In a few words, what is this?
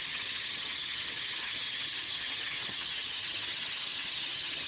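frying sausage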